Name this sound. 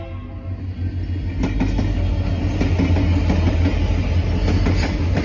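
freight train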